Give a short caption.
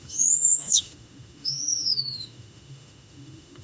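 A young pet monkey giving three shrill squealing calls.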